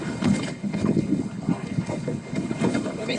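Wind buffeting the microphone with an uneven low rumble, and one sharp knock about half a second in, with a few fainter knocks after it.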